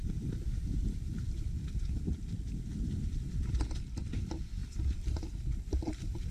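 Mountain bike ridden over a rough dirt trail: a heavy, steady low rumble with scattered sharp knocks and rattles as it bounces over roots and rocks.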